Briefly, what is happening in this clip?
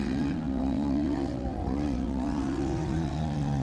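Snorkelled ATV engine revving hard under load as the machine churns through deep mud and water.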